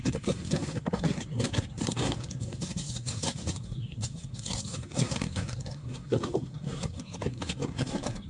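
Dry banana-leaf and palm-frond litter rustling and crackling as it is pulled apart and shifted by hand, with many small irregular snaps.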